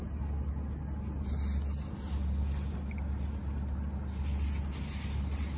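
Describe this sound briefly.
A steady low rumble with wavering loudness.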